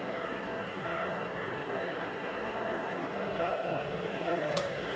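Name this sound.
reversing beeper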